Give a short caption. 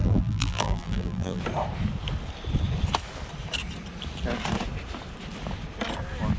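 Low wind rumble on the microphone, with scattered sharp clicks and rustles as a hook is worked out of a catfish's mouth over a landing net.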